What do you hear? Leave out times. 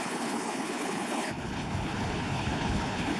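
River rapids rushing over rocks, a loud steady hiss of white water.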